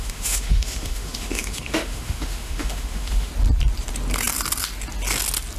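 Kitten chewing and biting into a small fish: irregular crunching bites in quick succession.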